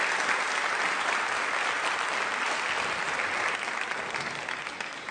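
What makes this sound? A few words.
audience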